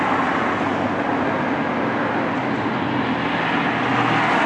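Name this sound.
vehicle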